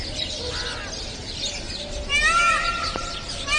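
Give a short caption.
Indian peafowl (peacock) calling.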